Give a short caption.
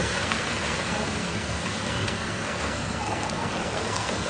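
Garlic chive stems, squid and pickled mustard greens sizzling in a wok while a spatula stirs and turns them: a steady hiss.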